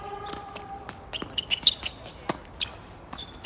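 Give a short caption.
Doubles tennis rally on a hard court: a string of sharp pops from balls struck off racket strings and bouncing on the court.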